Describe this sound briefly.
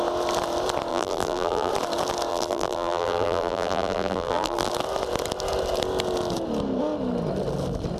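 Pro Light short-course off-road race truck's engine running hard at high revs, heard from inside the cab.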